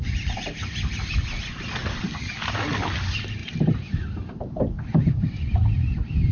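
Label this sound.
fish splash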